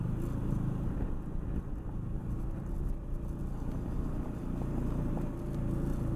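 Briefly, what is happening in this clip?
Motorcycle engine running steadily while the bike rides over a rough gravel road.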